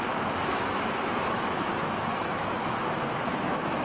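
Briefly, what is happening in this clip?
O-gauge model trains rolling along three-rail track.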